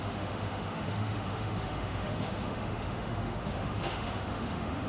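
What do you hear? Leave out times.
Ford F-150's engine idling steadily while it warms up to full operating temperature after an automatic transmission oil and filter change, a low even hum in a reverberant workshop. A few short sharp clacks stand out.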